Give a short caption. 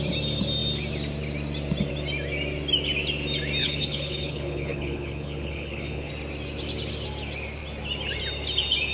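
Several songbirds singing over one another, a mix of fast trills and short slurred phrases, over a steady low hum.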